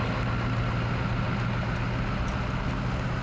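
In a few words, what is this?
truck engine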